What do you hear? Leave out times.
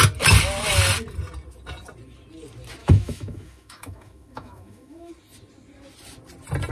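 Metal parts of a Zubr 230 mm angle grinder being taken off by hand.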